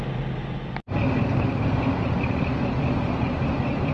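Car driving slowly: steady engine and road noise heard inside the cabin, then, after a brief dropout about half a second in, louder and steadier engine and road noise from outside the car.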